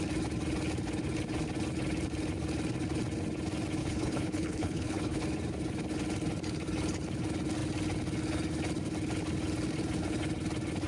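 Outrigger fishing boat's engine running steadily, a constant drone that does not change.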